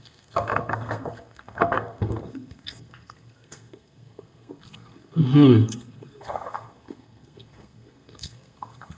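A person chewing food, likely pathiri with chickpea curry, with scattered small mouth clicks and smacks. Short voice sounds come about a half and one and a half seconds in, and a louder voice sound falling in pitch comes about five and a half seconds in.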